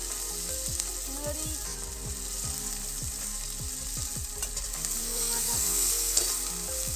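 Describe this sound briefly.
Food frying and sizzling in hot oil in an aluminium wok, with a metal spatula stirring and scraping against the pan in sharp clicks.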